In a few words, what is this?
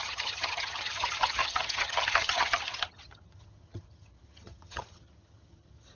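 shaken bottle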